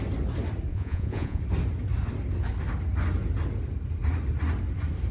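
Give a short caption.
Freight train of covered wagons rolling past close by: a steady low rumble with rapid clicking and clattering of steel wheels on the rails.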